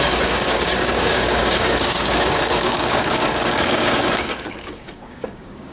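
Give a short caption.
Benchtop drill press running, its bit boring a hole through a wooden board.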